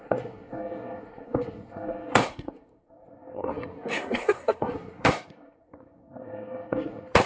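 Three sharp gunshots a few seconds apart, fired at exploding targets.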